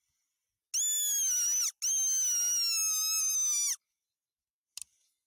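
A fox lure call (squeaker) sounded twice: two long, high-pitched squeals, back to back, each sliding slightly down in pitch, used to draw a fox in. A short click follows about four and a half seconds in.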